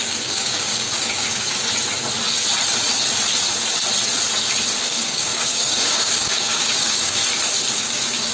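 Pieces of rui (rohu) fish sizzling in hot mustard oil in a kadai over a high flame, a steady hiss, while more pieces are laid into the oil.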